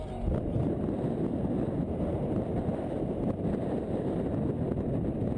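Heavy wind buffeting on the microphone of a camera held out of a moving car's window, a loud, low, even roar that sets in about half a second in.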